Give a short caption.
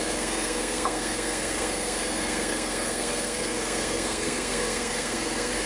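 Large vertical sawmill band saw running steadily and cutting through old acacia timber on its carriage, a continuous machine hum with a steady whine.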